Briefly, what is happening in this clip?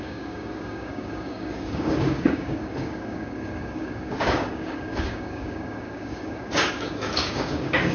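Kitchen handling sounds over a steady hum.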